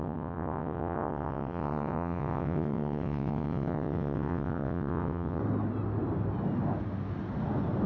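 Formation of F-16 fighter jets flying past: steady jet engine noise with a low hum that drops slightly in pitch partway through.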